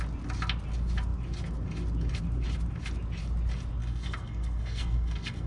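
Oil-pan drain bolt being spun in by hand, its threads and fingers making a string of small irregular clicks and scrapes, over a steady low hum.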